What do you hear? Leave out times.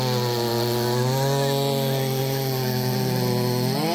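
Petrol chainsaw cutting through the thick trunk of a fallen tree, its engine pitch rising and falling over and over as the chain bites into the wood.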